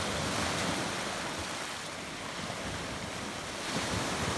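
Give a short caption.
Small saltwater waves breaking and washing over a rocky shoreline.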